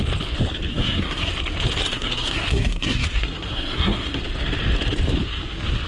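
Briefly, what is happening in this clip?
Btwin Rockrider 540S mountain bike ridden down a forest trail: tyres on dirt, with the bike rattling and knocking over bumps all the way, and wind noise on the microphone.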